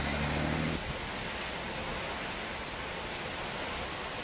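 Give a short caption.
Steady rain with a trolley bus engine idling.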